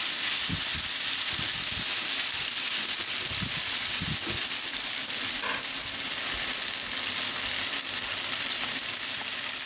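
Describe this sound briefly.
Beef and sliced onion sizzling in a frying pan, a steady hiss, with now and then a short knock or scrape as chopsticks stir the food against the pan.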